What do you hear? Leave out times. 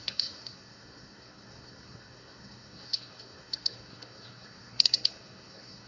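Computer mouse and keyboard clicks: scattered sharp clicks, some in quick runs of two or three.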